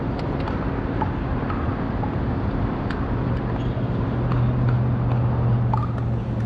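Steady outdoor rumble like distant road traffic, with a low engine hum that grows louder about halfway in. A few faint sharp clicks sound over it.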